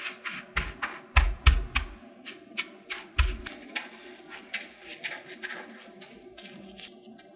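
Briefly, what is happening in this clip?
Dry panko breadcrumbs crunching and rustling as a batter-coated corn dog is rolled and pressed into them in a tray, with a few soft thumps.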